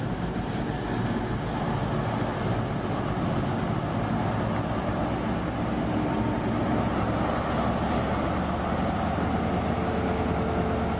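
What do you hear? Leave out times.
Class 43 HST power car's diesel engine running alongside the platform.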